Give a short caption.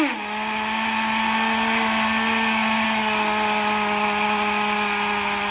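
Nitro engine of a radio-controlled model boat running on its stand, out of the water, with a steady high-pitched note.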